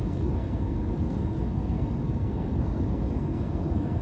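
Steady low rumble of engine and airflow noise inside the cabin of an Airbus A321 descending on its landing approach.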